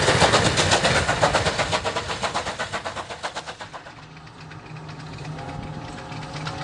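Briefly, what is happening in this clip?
BR Standard Class 5 steam locomotive No.73096 working a train past, with rapid exhaust beats over the rumble of the train.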